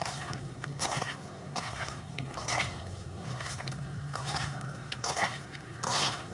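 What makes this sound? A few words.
food mixing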